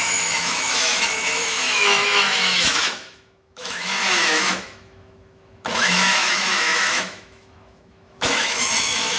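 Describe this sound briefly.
Milwaukee cordless circular saw spinning up with a rising whine and cutting into plywood.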